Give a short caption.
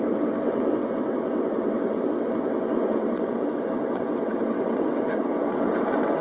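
Computer-simulated diesel locomotive engine sound played through a stereo system for a model diesel shunter.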